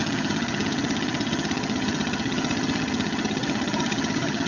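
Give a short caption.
Small engine of a mud boat tiller running steadily with an even hum while it works through a flooded rice paddy.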